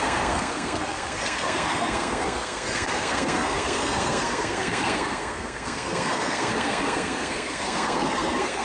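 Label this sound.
waves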